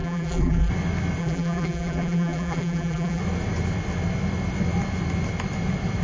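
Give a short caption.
Steady low background rumble.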